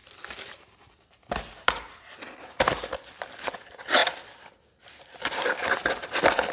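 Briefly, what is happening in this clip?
Small cardboard box being opened and unpacked by hand: a couple of clicks.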